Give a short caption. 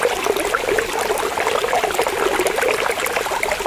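Shallow water pouring in a steady stream into a woven bamboo basket trap, rushing and splashing constantly with many small crackling splashes.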